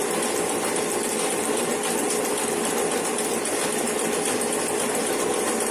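Circular linking (kettel) machine running steadily as it stitches a knitted waistband onto the garment: an even mechanical whirr with a steady hum and faint rapid ticking.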